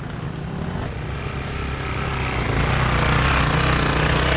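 Dirt bike engine running, growing steadily louder over the first few seconds as the bike comes up close and passes.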